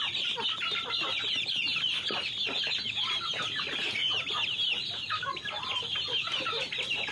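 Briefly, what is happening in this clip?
A flock of young chickens peeping and cheeping in a dense, continuous chorus of short high calls while they peck at feed from a trough, with scattered light pecking taps.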